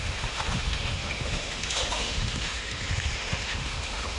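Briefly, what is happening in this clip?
Water sloshing and trickling against the dock, over a low steady rumble, with a few faint clicks.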